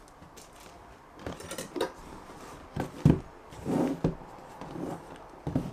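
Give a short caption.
Cardboard motherboard box being handled and opened: scattered taps, knocks and rustling of the packaging.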